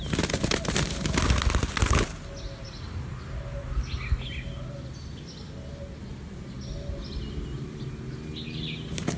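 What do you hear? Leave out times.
Two spotted doves scuffling on the ground, a decoy against a wild dove.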